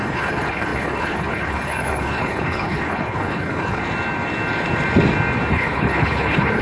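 Steady outdoor rumble with a few faint, steady high tones, and a handful of soft thumps about five seconds in.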